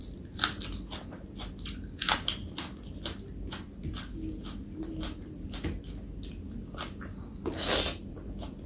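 Close-up mouth sounds of a person eating a meal by hand: chewing, with many small clicks and smacks, and a louder mouthful going in near the end.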